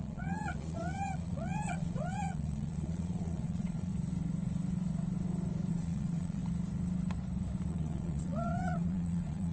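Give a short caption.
Baby monkey giving short, high-pitched calls that each rise and fall in pitch.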